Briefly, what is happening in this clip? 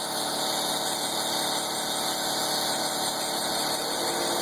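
Steady machine hum with a haze of air noise while an electrostatic powder-coating gun sprays powder onto a hanging steel bar.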